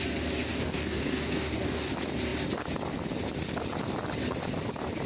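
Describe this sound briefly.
Fishing boat's engine running steadily with a constant low hum, with wind buffeting the microphone.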